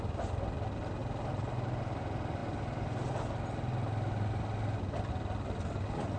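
Vehicle engine running steadily as it drives: an even, low hum with no change in pace.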